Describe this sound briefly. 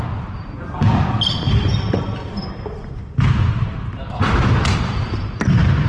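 Doubles badminton rally: rackets striking the shuttlecock in sharp cracks, with shoes squeaking and footsteps thudding on a wooden sports-hall floor, echoing in the large hall.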